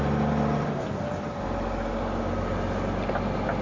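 Iveco truck's diesel engine running, heard from inside the cab; its low note drops away about a second in and then settles again. Near the end the turn-signal indicator starts ticking, about two and a half ticks a second, for the left turn.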